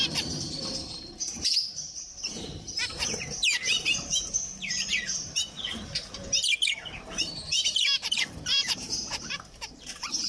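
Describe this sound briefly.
Zebra finches chirping and calling continuously in short, rapid notes, with scattered sharp clicks.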